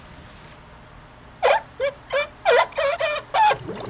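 A chicken clucking: a quick run of about seven short clucks that starts about one and a half seconds in and lasts about two seconds.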